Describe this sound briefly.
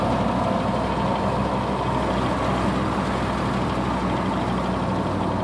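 A Fiat 480 tractor's engine running steadily under load, driving a wheat thresher whose drum and belt-driven pulleys whir along with it.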